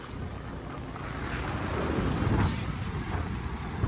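Wind rushing over the microphone and motorcycle engine noise while riding at speed on a highway. The noise grows louder toward the middle as another motorcycle draws alongside.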